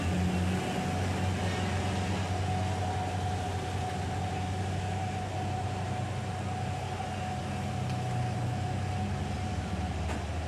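Heavy truck's engine running steadily under load as it hauls an excavator slowly up a steep grade, with a steady whine above it and road traffic noise around it.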